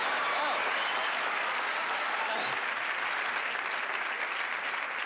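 A large theatre audience applauding, a dense steady clatter of many hands that eases slightly near the end.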